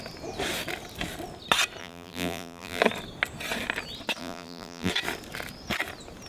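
A metal spoon stirring and scraping a crumbly mixture of chopped herbs and carrots on a metal tray, with rustling and a few sharp clinks of the spoon against the tray. Small birds chirp in the background.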